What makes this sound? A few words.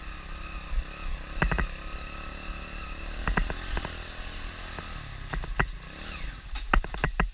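motorbike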